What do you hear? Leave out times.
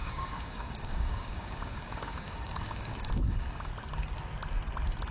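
Light splashing and trickling of water from a topwater bass lure being worked across the pond surface.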